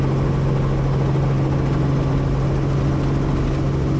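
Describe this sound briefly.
Helicopter engine and rotor running steadily, a loud constant low drone that does not change.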